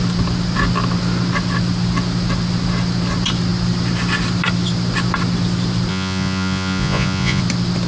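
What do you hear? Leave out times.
Small hand carving tool cutting and scraping into wood.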